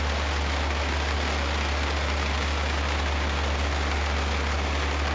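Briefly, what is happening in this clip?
MES RDS 170 impact crusher in a stone-crushing plant, running with a steady, loud mechanical din over a deep motor hum.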